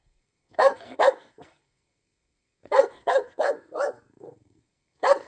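Pit bull barking: a pair of barks, then a run of four, then a single bark near the end, with a few fainter barks between.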